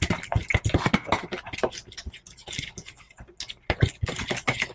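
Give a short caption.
People eating rice and fish curry with their hands, close to the microphone: a busy run of wet chewing and lip-smacking, mixed with fingers squishing rice and tapping on steel plates.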